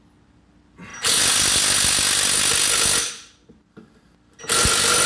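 Cordless impact wrench hammering on a rear differential's pinion nut in two bursts of about two seconds each, the second starting near the end. The socket is barely turning because the nut is now crushing the pinion's crush sleeve.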